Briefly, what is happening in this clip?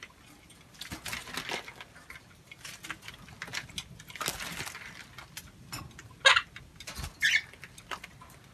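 A quaker parrot and a green-cheeked conure bathing in a bowl of water.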